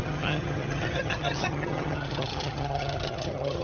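Loud, steady engine and road drone inside the cabin of a Toyota AE86 at highway speed. The engine note falls over the last second or so as the car eases off.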